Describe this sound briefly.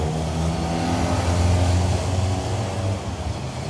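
City street traffic with a car engine running.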